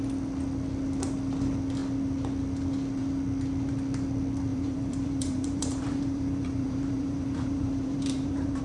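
Small scattered clicks and taps of fingers working the wire connections at the fan motor's terminal box, over a steady low hum.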